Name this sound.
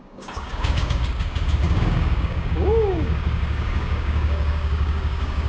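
scooter engine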